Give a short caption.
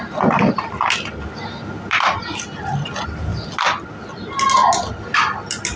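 Large plastic building blocks clicking and clattering as they are handled, pressed onto one another and set down on a hard floor, in irregular knocks.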